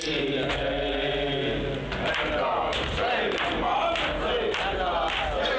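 Men chanting a noha, a Shia lament, in unison through a microphone. About halfway in, rhythmic chest-beating (matam) starts, about two slaps a second, under a crowd of voices.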